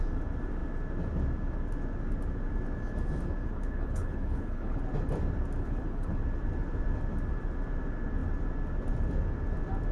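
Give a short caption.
Running noise of a JR Central 117 series electric train heard from inside the cab at speed.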